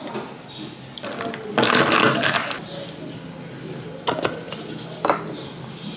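Plastic screw lid being twisted off a jar of chocolate hazelnut spread, a burst of clicking and scraping about one and a half seconds in, then two sharp clicks as the lid and jar are handled. A low steady hum runs underneath.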